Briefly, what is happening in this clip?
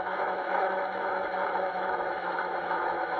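Ride-on miniature Class 08 shunter locomotive running as it pulls away, its drive note rising steadily in pitch as it gathers speed.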